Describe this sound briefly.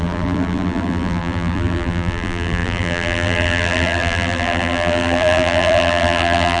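Sydney Trains H-set (OSCAR) electric multiple unit pulling out and passing at close range: rumble of wheels on rail with a motor whine that rises slowly in pitch as it gathers speed.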